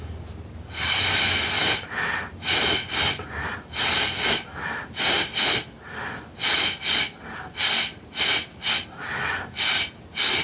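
Paintbrush bristles brushing and dabbing acrylic paint on a canvas: short scratchy strokes, roughly one to two a second, starting about a second in.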